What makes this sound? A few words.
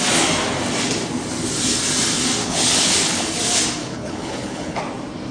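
rubbing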